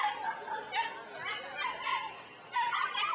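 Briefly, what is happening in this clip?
Pit bull terriers barking over the murmur of a crowd.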